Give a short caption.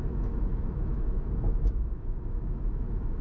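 Steady low rumble of a car driving: tyre, road and engine noise.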